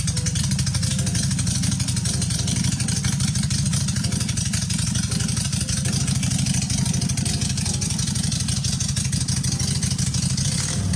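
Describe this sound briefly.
Honda Shadow Ace V-twin engine running steadily, fed by a single carburettor freshly rejetted with new main and idle jets.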